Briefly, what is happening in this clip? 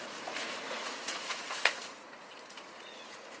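A plastic shopping bag rustling, with scattered sharp clicks and knocks as things are handled.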